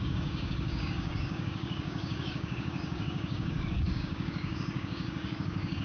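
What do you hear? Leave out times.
A small engine running steadily at an even, fast pulse.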